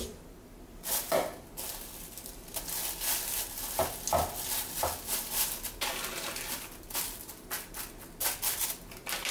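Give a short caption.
Cooking bean sprouts in a frying pan of boiling water.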